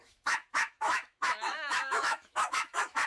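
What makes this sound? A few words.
dog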